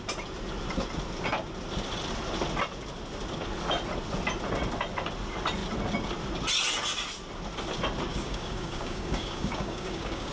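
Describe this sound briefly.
Small Plymouth gasoline locomotive rolling along the track with a caboose in tow. Its running noise is steady under the wheels' irregular clicking and clatter over the rail joints.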